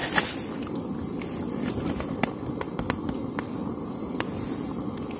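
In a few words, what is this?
rustling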